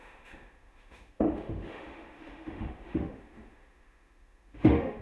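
Knocks and clunks of wood being handled, a wooden shipping crate and a framed piece being lifted and set down: a sharp knock about one and a half seconds in, a couple of smaller ones, and the loudest knock near the end.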